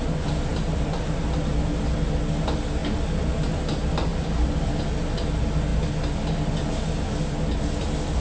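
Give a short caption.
Egg and tomato sizzling in a steel wok while a metal ladle and spatula stir and clink against the pan in short irregular taps, over the steady low rumble of the gas wok burner.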